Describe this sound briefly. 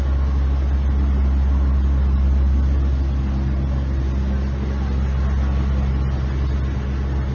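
Large farm tractor's diesel engine running steadily under load as it tows a heavy armoured missile vehicle past, a deep even drone.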